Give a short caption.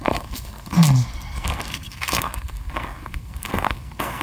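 Footsteps of someone walking on a dry path of dirt, stones and dry grass, a steady walking pace of short crunching steps.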